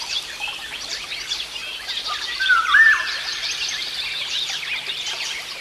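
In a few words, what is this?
bird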